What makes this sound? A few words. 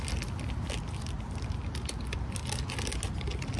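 ambient noise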